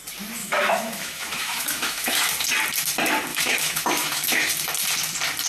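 Whole spices, cinnamon and bay leaf, sizzling and crackling in hot sesame oil in a clay pot. The oil foams up while a metal spoon stirs it. The crackling starts about half a second in and grows denser.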